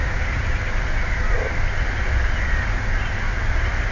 workum: suderseleane - the city, the country & me: birds, frogs, insects
birds of the nearby bird sanctuary, frogs, insects, me
the city, the county & me: june 12, 2014
Workum, The Netherlands, 12 June 2014, 23:45